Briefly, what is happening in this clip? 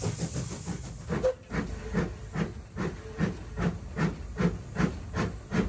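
Puffing Billy narrow-gauge steam locomotive heard from the cab.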